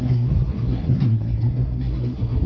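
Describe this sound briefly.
Interior running sound of a 103 series electric multiple unit under way: a steady low hum with rumble from the motors and running gear, and irregular sharp knocks of the wheels passing over rail joints.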